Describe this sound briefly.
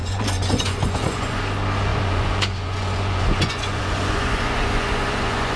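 An engine idling steadily, with scattered knocks and clatter from wooden boards and metal being handled in a pickup bed.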